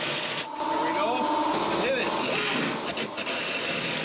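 Impact wrench hammering in one long steady run, tightening down the lower bolt of a rear shock absorber.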